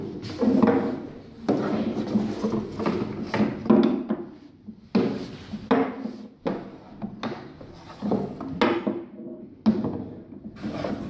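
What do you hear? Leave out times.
Round-based cut-out figures being pushed across a wooden stage, scraping in a dozen or so short strokes.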